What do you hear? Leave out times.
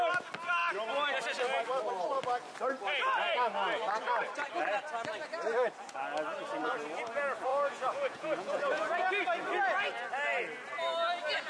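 Several voices talking and calling out across the pitch during play, overlapping and too indistinct to make out the words.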